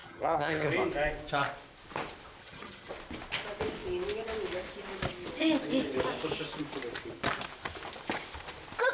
Valdidentro SO, Italia - stable stable
Bormio, Province of Sondrio, Italy, 19 August